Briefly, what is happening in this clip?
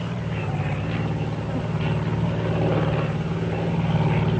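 Single-engine light aircraft's engine and propeller droning steadily in flight.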